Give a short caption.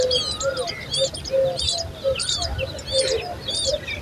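Common babbler nestlings begging with rapid, high, overlapping chirps, over lower wavering bird calls.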